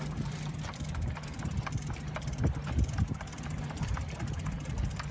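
Boat engine running steadily, with wind on the microphone and scattered short knocks.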